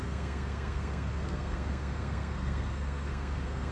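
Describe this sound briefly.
A steady low hum throughout, with a few small clicks and taps of hand tools at the workbench.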